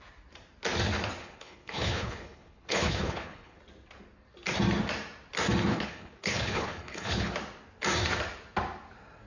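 Honda Dio AF34 50cc two-stroke scooter being kick-started about eight times in a row. Each kick spins the engine over in a short burst that dies away without the engine catching and running. The carburettor has just been cleaned of jets clogged by old, discoloured gasoline.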